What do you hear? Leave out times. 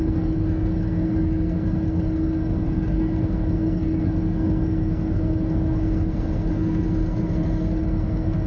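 Diesel bank locomotive running steadily, a steady engine hum with a strong fixed drone.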